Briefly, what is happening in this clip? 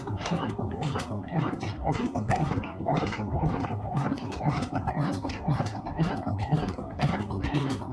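Ruston Hornsby stationary diesel engine running steadily, its slow, even exhaust beat thudding out of a tall exhaust pipe.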